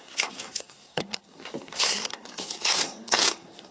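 Hand tools working an engine-mount bolt: scattered metallic clicks and clinks of socket and wrench, with two short loud rasping bursts about two and three seconds in. The 9/16 socket is not gripping the bolt properly.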